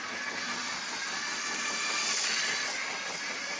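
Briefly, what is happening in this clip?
LEGO 9 Volt Metroliner train (set 10001) running laps on plastic track.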